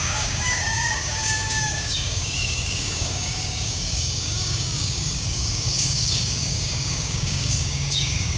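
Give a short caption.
A rooster crowing a few times.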